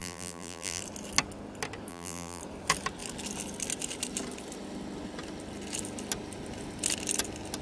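Fishing tackle being handled: scattered sharp clicks and light metallic jingling from the lure, line and pliers as a small pickerel is unhooked and swung in, over a steady low hum.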